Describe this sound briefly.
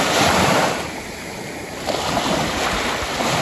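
Ocean surf: waves breaking and washing up the shore.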